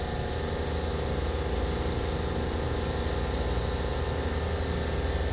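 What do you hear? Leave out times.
Supermarket refrigeration compressor rack running with a steady low hum and machine drone. The compressors are still on while they pump the liquid line down.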